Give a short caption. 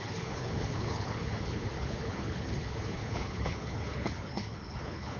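Passenger train's steel wheels clattering on the rails under a steady running rumble, heard from an open carriage window.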